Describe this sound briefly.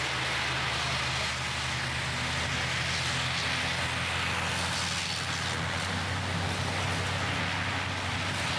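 ATR 72-600's twin Pratt & Whitney PW127M turboprops and propellers running at taxi power: a steady propeller drone over a hiss.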